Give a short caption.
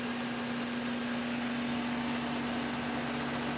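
Mitsubishi S12A2 V12 diesel engine of a Kohler 760 kW generator set running steadily, with a low multi-tone hum and a high hiss over it.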